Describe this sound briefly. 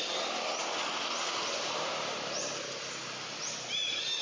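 Birds calling in the trees.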